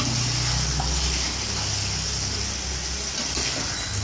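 Fried chicken and boiled eggs sizzling in red spice paste in a wok, stirred with a metal spatula, over a steady low hum. One sharp click of the spatula on the wok comes about three and a half seconds in.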